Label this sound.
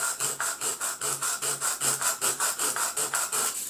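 sandpaper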